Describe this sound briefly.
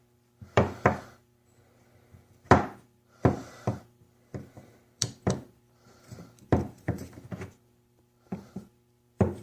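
Machined aluminium landing gear parts for a large-scale RC P-38 knocking and clicking as they are handled on a workbench.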